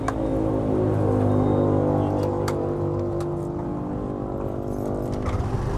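Small motor-scooter engine idling close by, a steady hum that rises a little about half a second in and then settles, with a few sharp clicks over it.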